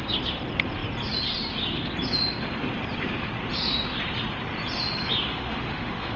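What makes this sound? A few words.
birds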